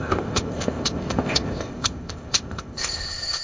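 Regular ticking, about four ticks a second, like a clock. About two and a half seconds in it is cut across by a sudden, louder sound holding steady high-pitched tones.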